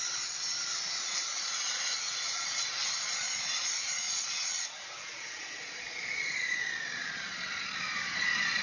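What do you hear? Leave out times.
Hand-held grinder grinding the rust off a metal frame down to bare metal, making a ground spot for a plasma cutter's clamp.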